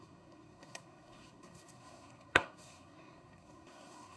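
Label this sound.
scoring tool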